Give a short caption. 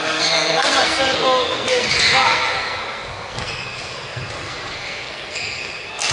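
Badminton rackets striking a shuttlecock in a large sports hall: sharp hits at irregular intervals, mixed with voices talking.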